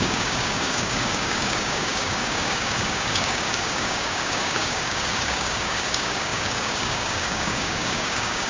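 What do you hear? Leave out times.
Steady rain falling on hard surfaces.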